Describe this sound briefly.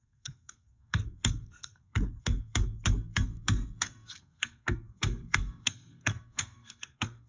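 Metal clicks, taps and knocks from a Yamaha YZ250F's cylinder and stuck piston being worked loose and pried apart by hand.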